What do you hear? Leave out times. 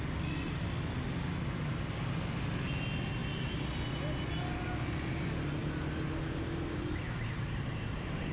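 Motorcycle engines idling in stopped traffic, a steady low hum, with short horn toots from other vehicles now and then.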